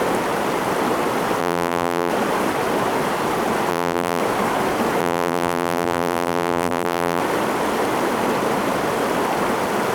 The sound of water streams, Very hot weather
Zoom H2n MS+ XY
Taitung County, Taiwan, 7 September 2014